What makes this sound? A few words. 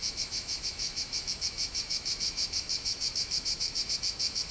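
insects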